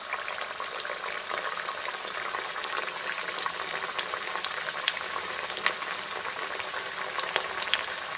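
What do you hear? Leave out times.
A Maddur vada deep-frying in hot oil: a steady sizzle that sets in as the dough disc goes into the oil, with frequent sharp crackles and pops.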